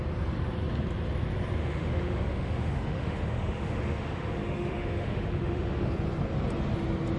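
Steady wind rumble buffeting the microphone, with no distinct event standing out.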